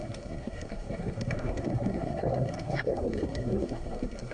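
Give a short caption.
Muffled underwater noise picked up through a dive camera's housing.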